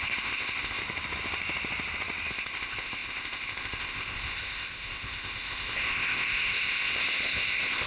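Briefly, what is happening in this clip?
Wind rushing over a body- or helmet-mounted action camera's microphone during a skydive descent under canopy: a steady loud rush with a few brief, faint high whistles.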